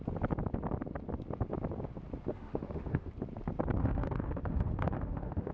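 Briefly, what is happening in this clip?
Loud, steady wind noise and road rumble from inside a moving car.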